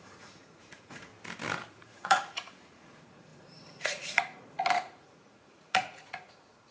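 Hard plastic and stone clacking and scraping as a sharpening oilstone is slid out of its plastic case and set down on a workbench: a handful of sharp knocks, some with a short ring, over light rubbing and handling noise.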